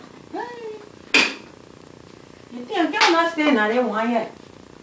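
A single sharp clack from the dishwasher about one and a half seconds in, the loudest sound here. A short vocal sound comes just before it, and a voice sounds for about two seconds after it.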